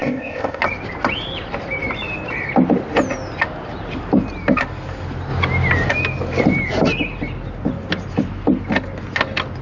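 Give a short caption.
Pry bar levering at a stuck water pump on a BMW N47 diesel engine: irregular sharp metallic clicks and knocks as the bar is worked against the pump housing. Short high chirps sound in the background.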